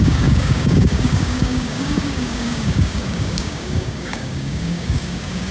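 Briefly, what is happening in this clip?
Wind buffeting the microphone in uneven gusts, with a low wavering hum and a few faint clicks.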